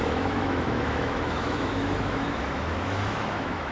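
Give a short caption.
Steady city street traffic, cars and other motor vehicles driving past.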